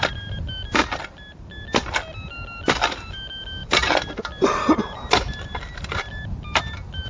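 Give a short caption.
Steel spade chopping and driving into wet, heavy soil again and again.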